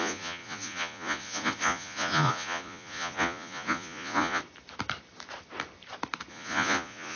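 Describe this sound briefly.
Dachshund chewing and tearing at a plush toy.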